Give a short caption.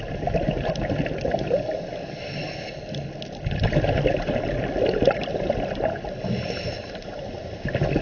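Scuba diver's breathing heard underwater.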